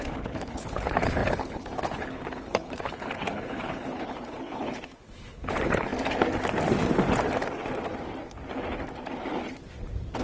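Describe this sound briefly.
Specialized Enduro full-suspension mountain bike ridden down a dirt trail: tyres rolling over the ground with the bike rattling and clattering over bumps.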